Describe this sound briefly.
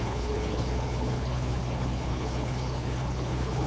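Cessna 172's propeller engine droning steadily, heard from inside the cockpit with airflow noise.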